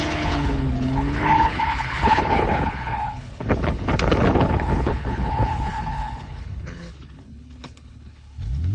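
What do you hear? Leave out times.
Car engine held at high revs while the tyres squeal and scrub through a drift, heard from inside the cabin.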